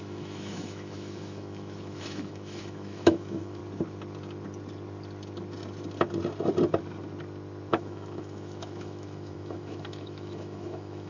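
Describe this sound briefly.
Scattered sharp clicks and taps.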